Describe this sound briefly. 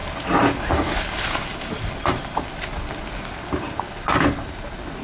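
Beaten egg frying in oil in a pan on high heat, a faint steady sizzle, with a few sharp clicks against the pan.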